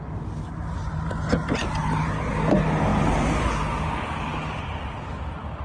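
A car tailgate being opened: two sharp latch clicks a little over a second apart, the second louder. Meanwhile a passing car's noise swells and fades over a few seconds.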